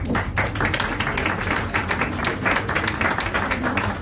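Audience applauding: many people clapping, which thickens about half a second in.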